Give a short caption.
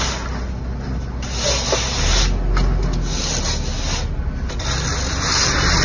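Screed bars and floats scraping and rubbing across wet concrete in repeated strokes.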